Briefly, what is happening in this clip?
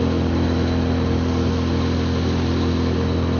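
Steady low electrical hum with several fixed higher tones over it, unchanging throughout.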